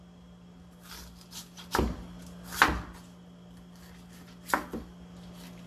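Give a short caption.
Chef's knife cutting an onion on a wooden cutting board.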